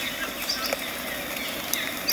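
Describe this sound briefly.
Fan brush dabbing and stroking acrylic paint on a stretched canvas: a soft, irregular patter and scratch of bristles.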